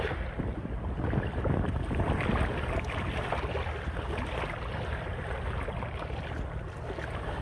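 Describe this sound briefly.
Shallow water splashing and sloshing as hands rummage through it among stones, with wind rumbling on the microphone.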